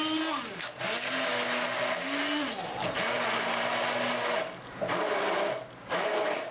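Electric hand-held immersion blender running in a plastic jug, pureeing sliced mango with a little water. Its motor whine rises and falls as it is switched on and off in runs of a second or so, the bursts getting shorter in the second half.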